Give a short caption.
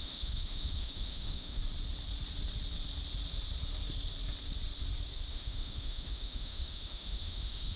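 Steady high-pitched insect drone from the trees, with wind buffeting the microphone in gusts.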